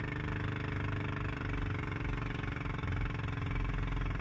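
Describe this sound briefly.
Motorized outrigger boat's engine running steadily at speed.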